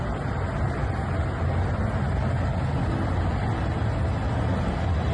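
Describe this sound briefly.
Steady low rumble of distant road traffic.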